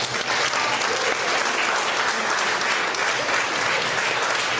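Audience applauding steadily, a dense continuous clapping in a hall, in thanks to the orchestra and soloist at the end of the concert.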